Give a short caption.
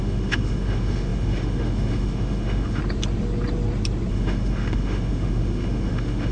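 A person chewing a boneless chicken wing with small wet clicks of the mouth, over a steady low hum in a car's cabin.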